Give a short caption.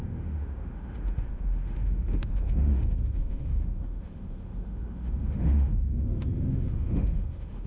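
Off-road vehicle engines running on a rocky dirt trail.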